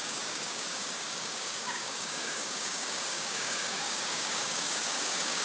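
Steady, even hiss of wet snow falling.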